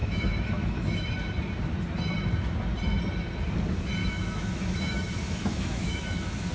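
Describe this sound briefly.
Open passenger car of a 3-foot narrow-gauge logging railroad rolling along the track: a steady low rumble.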